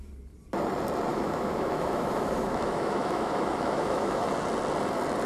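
A handheld gas torch flame hissing steadily as it heats a brass tube joint for soldering, starting abruptly about half a second in.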